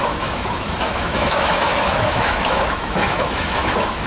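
A litter of English Bulldog puppies eating from a metal bowl, making a steady lapping and snuffling noise that thickens about one and a half seconds in, with a few faint knocks later on.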